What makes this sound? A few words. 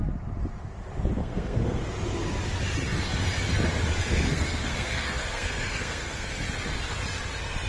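passenger train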